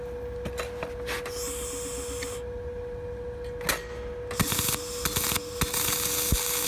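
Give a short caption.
Electric arc welding on steel channel: a few short arc strikes.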